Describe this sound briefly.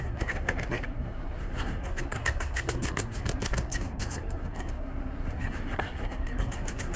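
Plastic spatula scraping and crumbling pressed eyeshadow powder in its palette pans, a dense fine scratching.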